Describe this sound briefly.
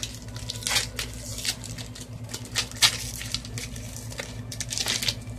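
Paper-and-foil rustling as an opened Pokémon booster pack is handled: the wrapper crinkling and the cards sliding and flicking against each other in short, irregular rustles, with a steady low hum underneath.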